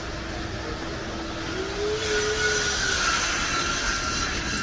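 Tobu Tojo Line train running past, swelling about two seconds in with a steady high squeal over the rumble of the cars, and a brief sharp squeak near the end.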